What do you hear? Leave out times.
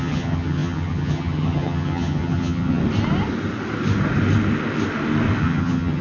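Light single-engine airplane's piston engine running steadily as the plane lifts off and climbs away, a continuous drone.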